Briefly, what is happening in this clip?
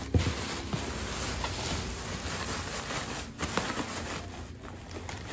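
Plastic bags crinkling and food packages and bottles shifting and knocking as they are packed down inside a plastic cooler box, with a few sharper knocks.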